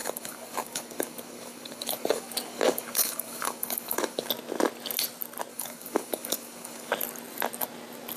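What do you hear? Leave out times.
Close-up biting and chewing of dry white clay chunks dipped in wet multani mitti (fuller's earth) paste.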